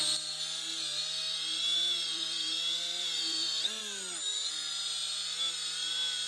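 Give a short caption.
Milwaukee M12 cordless quarter-inch die grinder whining at about 10,000 rpm as a cloth polishing ring loaded with green compound buffs steel.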